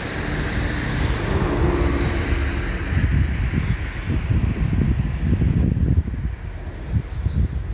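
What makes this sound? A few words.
footsteps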